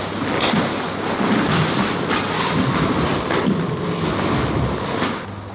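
Sambo jackets and bodies rustling and scuffing on a foam mat as two grapplers roll through a reverse omoplata, with a few soft thumps.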